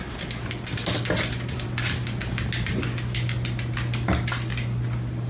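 Kittens' paws and claws skittering on a hardwood-look floor and cardboard boxes: a patter of quick light ticks with a few louder knocks, dying away about four and a half seconds in.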